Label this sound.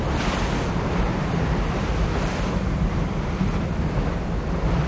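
sea waves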